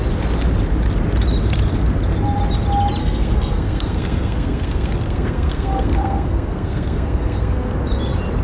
Braník woodland, a stormy night, rain and wind, Nad Údolím, Praha, Czechia - Dawn, first light, first birds
Also recorded from the continuous stream. The rain has stopped but the gusty wind continues. Traffic is still the background drone. Planes fly above. The birds sound distant, but a nuthatch and great tits are calling. Later robins, a blackbird, chaffinch and chiffchaff sing. Tram wheels squealing from the valley below create a high-pitched tone. A freight train rumbles past on the track very close to the microphones.
Praha, Česko, April 2022